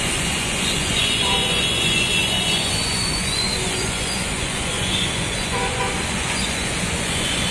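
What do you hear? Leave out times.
Dense, slow-moving city traffic in a jam: a steady hiss of engines and tyres on wet road.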